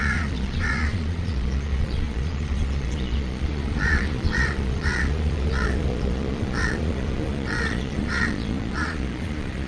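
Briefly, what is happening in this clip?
A bird giving short repeated calls.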